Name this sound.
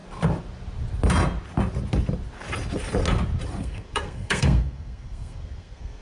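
impact driver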